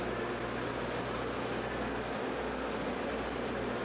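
JR Kyushu 783 series electric train at the platform, giving a steady low hum from its onboard equipment.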